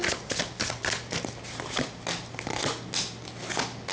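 A tarot deck being handled and cards drawn from it by hand: a quiet, irregular string of soft card flicks and taps.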